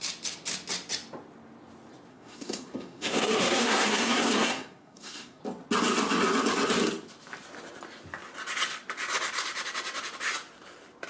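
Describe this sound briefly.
A metal drawer-pull plate being sanded by hand with a strip of sandpaper: rapid back-and-forth rasping strokes in bursts, with short pauses between them.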